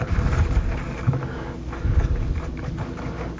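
A toothbrush scrubbing hardened grime out of a T-Maxx differential case, heard as rapid bristle scratching in two bursts, with light knocks as the case is handled.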